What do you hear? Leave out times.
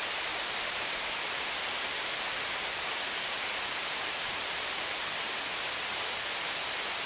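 Heavy summer thunderstorm rain falling steadily on lawn, pavement and roof, a constant hiss.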